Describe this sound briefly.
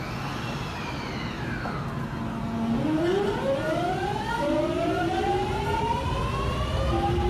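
JR 209 series electric train pulling away from the platform, its inverter and traction motors whining.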